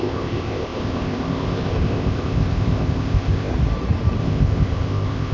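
Steady low rumble of city background noise, with a faint steady whine above it.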